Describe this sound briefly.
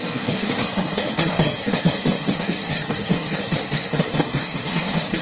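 A train running along the track, heard from on board: a steady rumble of wheels on rails with a dense, uneven clatter of clicks.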